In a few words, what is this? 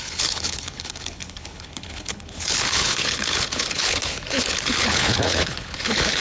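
paper bag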